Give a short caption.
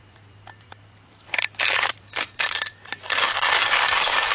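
Hand-cranked stainless steel coffee grinder grinding coffee beans.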